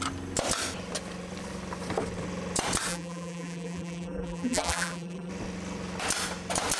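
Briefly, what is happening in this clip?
Pneumatic nail gun firing nails into cedar porch-post wrap boards: sharp, irregular shots, some in quick pairs, over a steady low hum.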